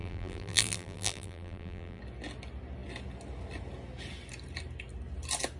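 Crisp tortilla chips being bitten and chewed: a few sharp crunches, the loudest about half a second in and again near the end.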